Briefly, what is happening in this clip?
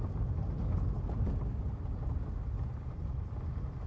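A motorboat's engine running steadily, with wind buffeting the microphone and water rushing past.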